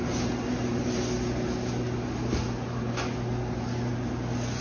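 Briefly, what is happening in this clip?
Steady low mechanical hum of running equipment.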